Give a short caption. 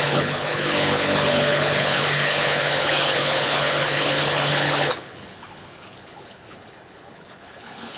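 Electric pressure washer pump running with a steady motor hum and the hiss of its water jet spraying an air conditioner unit during a wash.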